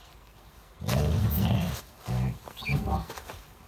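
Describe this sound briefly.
Golden retriever's low play growls.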